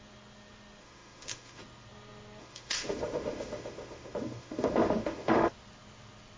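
Handling noises from a bicycle rim being moved about on a plywood bench by gloved hands: a faint click, then a sharp click followed by a few seconds of rubbing and rustling with two louder knocks.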